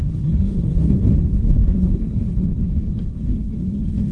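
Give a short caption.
A golf club striking a ball off the grass.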